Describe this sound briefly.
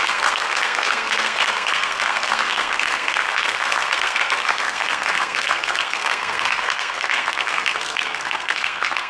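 Audience applauding with many hands clapping.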